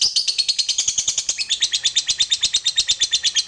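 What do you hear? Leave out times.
A lovebird calling.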